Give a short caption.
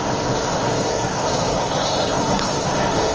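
Night insects chirping in short, regular pulses.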